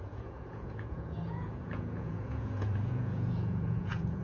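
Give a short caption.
Scattered sharp plastic clicks and light knocks as the gaming chair's black plastic side fittings at the seat mechanism are handled and fitted.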